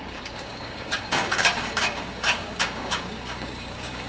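Handling noise from a sofa wrapped in newspaper: a run of short, sharp crackles and knocks, about eight in two seconds, over a low steady hum.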